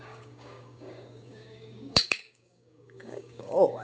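A dog-training clicker clicks twice in quick succession about two seconds in, marking the puppy's behaviour. A little over a second later the puppy gives one short, high-pitched bark, the loudest sound here.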